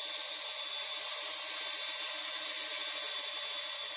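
DeWalt XRP cordless drill running steadily with a step bit, boring out the hole in a plastic bottle cap held in the hand.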